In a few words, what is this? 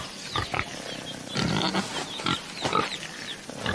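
pig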